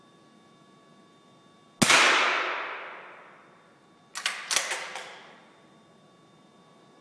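A single small-bore .22 rifle shot in an indoor range, its report ringing away over about a second and a half. About two seconds later comes a quick run of four or five metallic clicks as the bolt is worked to eject the case and load the next round.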